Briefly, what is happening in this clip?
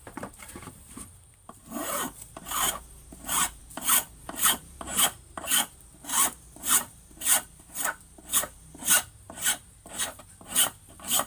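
A blade scraping along a wooden plank by hand, shaving it into a boat paddle.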